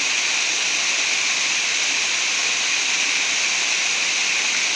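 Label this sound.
waterfall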